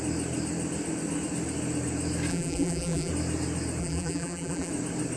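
A steady, low mechanical hum, as of a running motor, holding level throughout, with insects chirping faintly behind it.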